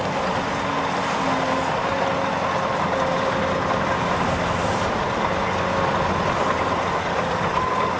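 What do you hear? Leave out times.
Caterpillar 385C LME hydraulic excavator's diesel engine and hydraulics working steadily through a dig-and-load cycle, with a Caterpillar 769D dump truck's engine idling alongside. A steady whine sits over the engine noise.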